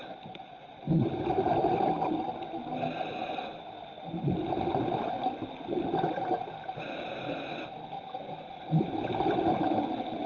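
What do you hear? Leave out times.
Scuba diver breathing through a regulator underwater: a short hiss on each inhale.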